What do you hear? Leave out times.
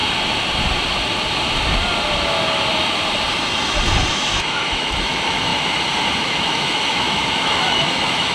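Waterfall pouring onto rocks and into a shallow pool: a steady, even rush of water, with a few low buffeting thumps on the microphone.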